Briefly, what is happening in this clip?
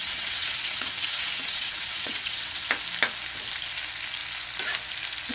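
Pork bones sautéing with garlic and shallots in oil in a wok: a steady sizzle.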